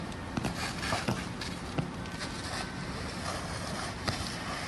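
A two-story house burning fully involved: a steady rushing noise broken by irregular sharp pops and crackles every second or so.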